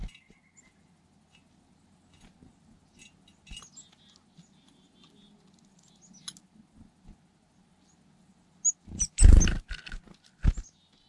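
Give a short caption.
Black-capped chickadees feeding at a teacup of sunflower seeds: scattered light taps and clicks of a bird pecking and shifting seeds.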